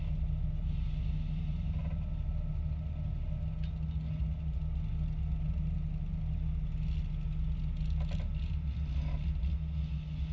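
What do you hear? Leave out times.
Jeep engine running steadily at low speed, heard up close from the hood, with a low, even drone.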